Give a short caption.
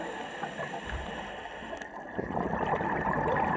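A scuba diver breathing through a regulator underwater.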